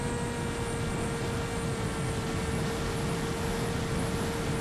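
Micro FPV quadcopter's motors and propellers whining at a steady pitch over a loud rushing noise, as heard from the camera on board in flight.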